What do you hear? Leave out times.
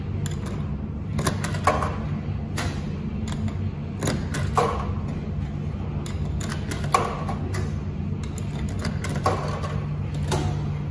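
Coin-slot mechanism of a Primus 10 kg coin-operated washing machine being worked by hand: a series of sharp metallic clicks and clunks in irregular groups, over a steady low hum.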